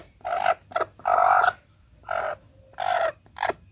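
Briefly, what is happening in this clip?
A broody black hen calling from her nest on a clutch of eggs.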